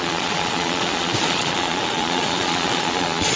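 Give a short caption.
CNC rebar sawing line running, with the steady noise and hum of its roller conveyor and drive motors.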